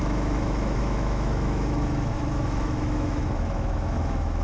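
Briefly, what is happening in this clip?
Kawasaki KLR650's single-cylinder engine running steadily as the motorcycle rides along a gravel road, its note dipping and changing briefly a few times.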